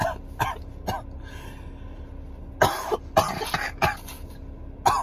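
A man coughing and snuffling into a tissue in a string of short, sharp bursts, the loudest about halfway through. His nose is irritated from a nasal swab test just taken.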